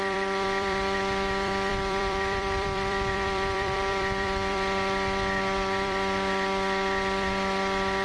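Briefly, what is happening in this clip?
Electric motor and propeller of a scratchbuilt foam RC plane heard from a camera on the airframe: a steady buzzing whine whose pitch holds level at constant throttle, with wind rumble on the microphone underneath.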